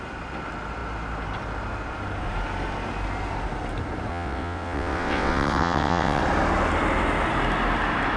Berlin: Vermessungspunkt Maybachufer / Bürknerstraße - Klangvermessung Kreuzkölln ::: 22.02.2013 ::: 02:47